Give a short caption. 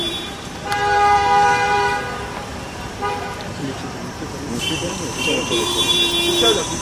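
Vehicle horns honking in street traffic.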